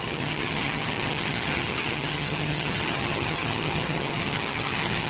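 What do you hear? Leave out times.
Ocean surf breaking and washing onto a beach, with wind buffeting the microphone.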